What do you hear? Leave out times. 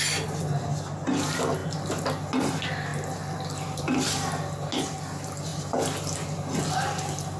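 Spoon scraping and knocking against a nonstick kadhai (Indian wok) as chicken pieces are stirred into thick gravy.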